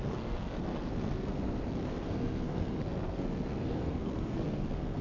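Steady low rumbling wind noise on the microphone of a camera moving along a road, with no clear engine note.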